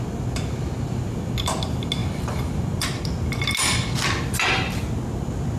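Sharp metallic clicks and clanks from pumping the handle of a hydraulic pipe bender's bottle jack while it bends rigid aluminum conduit. A few separate ticks, the two loudest about three and a half and four and a half seconds in.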